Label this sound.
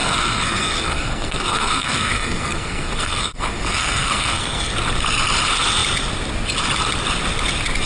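paddle splashing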